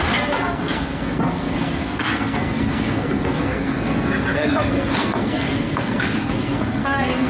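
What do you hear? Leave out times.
Busy buffet restaurant ambience: many voices chattering over a steady hum, with clinks and knocks of dishes and cutlery.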